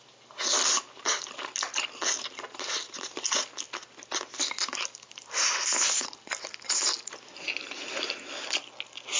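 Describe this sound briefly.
Close-miked chewing and wet mouth sounds of someone eating rice cakes and wide glass noodles in black-bean sauce.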